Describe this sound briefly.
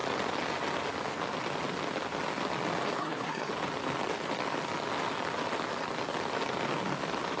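Medium-to-heavy rain falling steadily, an even, dense patter of drops that neither builds nor eases.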